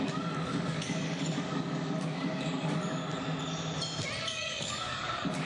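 Basketball game sounds in a large gym: a ball bouncing on the hardwood court, with spectators' voices.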